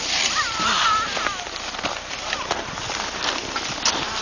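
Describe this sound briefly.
Footsteps in snow as a person walks up a slope.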